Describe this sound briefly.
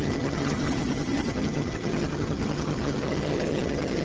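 Helicopter's turbine engine and main rotor running steadily in a hover, heard from the open cabin door, with an even low drone.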